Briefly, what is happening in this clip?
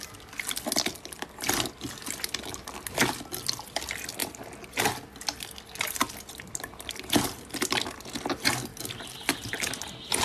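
Clear slime mixed with foam beads being poked and squeezed by hand: a dense run of wet squelches, pops and crackles.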